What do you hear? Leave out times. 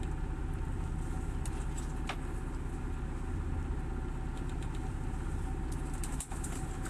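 Motor boat's engine running steadily at a constant low hum.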